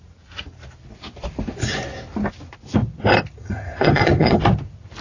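Scattered knocks and clinks of hand work on a steel floor beam leveler and its post under a floor beam, with a louder cluster of knocks about three and a half seconds in and two sharp clicks near the end.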